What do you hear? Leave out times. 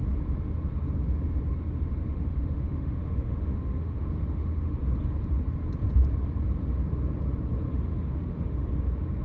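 Road and engine noise heard inside a car's cabin at highway speed: a steady low rumble.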